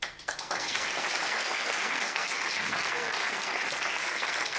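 Audience applauding: a few scattered claps, then steady full applause within the first second.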